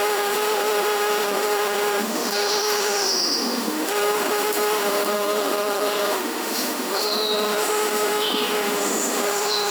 Sound effects > Natural elements and explosions
Bumble bee examining flowers
A bumble bee in a garden in south-east England looking for pollen at 5pm in April
insect, bumble, uk, garden, pollen, summer, nature, field-recording, bee